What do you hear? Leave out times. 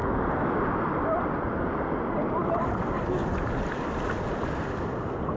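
Wind buffeting a body-worn action-camera microphone, heard over shallow water and surf washing around reef rocks.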